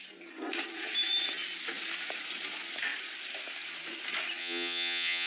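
Tap water running steadily into a washbasin as hands are washed, with a sharp click about half a second in.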